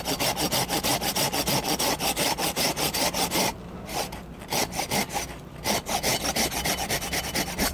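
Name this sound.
hand saw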